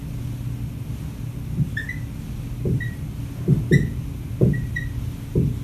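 Dry-erase marker squeaking against a whiteboard in short, high chirps as axis lines and labels are drawn, with soft taps in between.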